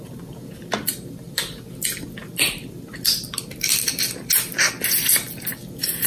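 Close-up mouth sounds of eating crab leg meat: lips smacking and sucking with chewing, in a dozen or so sharp, unevenly spaced clicks.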